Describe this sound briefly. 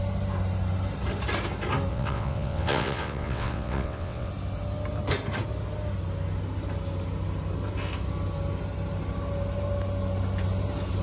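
Steady low engine hum, like a truck engine running, with scattered short clicks and knocks.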